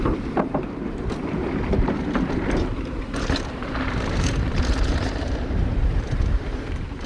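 Mountain bike riding fast down a rough dirt trail: heavy wind rumble on the microphone over tyre noise, with frequent short clicks and knocks as the bike rattles over bumps.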